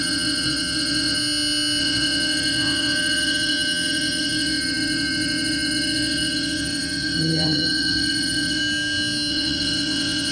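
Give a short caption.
CNC router spindle running at speed: a steady high-pitched whine made of several constant tones.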